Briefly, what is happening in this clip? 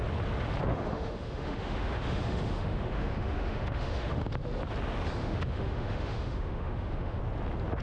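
Wind buffeting the microphone of a skier's camera during a fast downhill run, mixed with skis running over packed, groomed snow.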